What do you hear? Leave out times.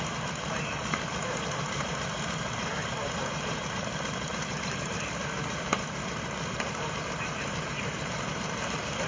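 Steady engine drone under indistinct background voices, with a few short sharp ticks.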